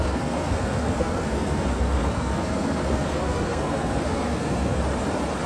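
Waterfall: a tall cascade falling steadily into its plunge pool, an even rushing noise without pause.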